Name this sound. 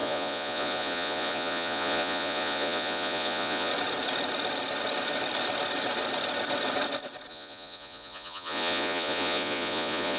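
metal lathe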